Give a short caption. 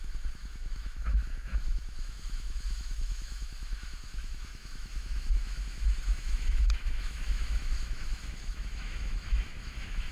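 Wind buffeting the microphone of a body-worn camera on a skier moving downhill, a low rumble that swells in irregular gusts, over a steady hiss of skis sliding on snow.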